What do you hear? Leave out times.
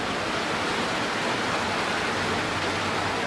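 Water of the Leimbach stream rushing and splashing down the channel beneath an old wooden water wheel, a loud, steady rush.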